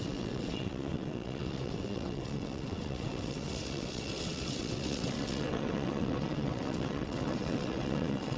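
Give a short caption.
A 1919 Birney streetcar running along its track, its steel wheels rumbling on the rails.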